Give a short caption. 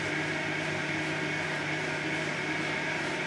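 Upright exercise bike whirring steadily as it is pedalled hard in a sprint at high resistance.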